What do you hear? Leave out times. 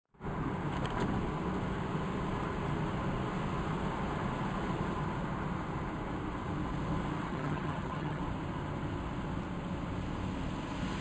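Car interior noise while driving slowly on a wet, slushy road: steady engine and tyre noise that cuts in after a moment of silence.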